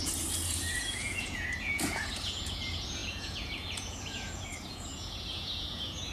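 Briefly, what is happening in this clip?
A cast with a fishing rod.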